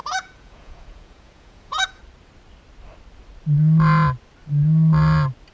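Goose honking: two short rising honks about two seconds apart, then two long, loud, low honks near the end.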